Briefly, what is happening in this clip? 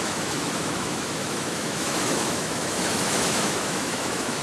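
Sea surf breaking and washing against rocks, swelling several times, with wind on the microphone.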